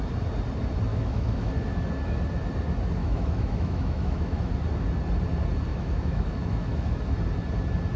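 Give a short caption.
Steady low rumble of a moving vehicle, with a faint high whine that comes and goes.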